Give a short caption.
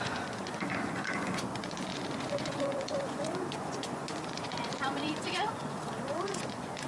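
Footsteps and light irregular clicks and taps on asphalt pavement as two people walk, with faint voices in the background.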